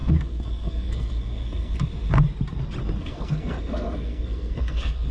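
Steady low rumble on a boat deck, with scattered knocks and water splashes as a hand gropes in a water-filled live well for webfoot octopus; one loud thump about two seconds in.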